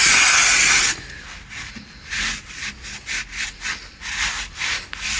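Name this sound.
aerosol spray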